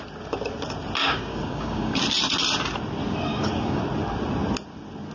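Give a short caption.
Small clicks and rustles of a shielded Cat6A cable being handled.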